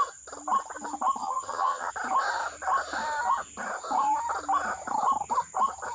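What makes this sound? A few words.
waterhen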